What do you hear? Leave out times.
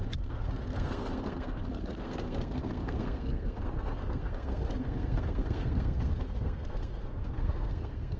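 Mondraker Foxy enduro mountain bike descending a trail, heard from a GoPro on the bike or rider: wind buffeting the microphone, tyre noise and frequent rattles and knocks from the bike.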